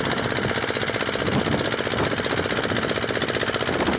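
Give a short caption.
A wooden fishing boat's inboard engine running steadily under way, a loud, fast, even mechanical pulse.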